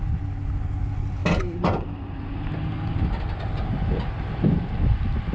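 Pickup truck running low and steady as it tows a travel trailer, heard from the open passenger window. Two sharp knocks come about a second in, and a softer one near the end.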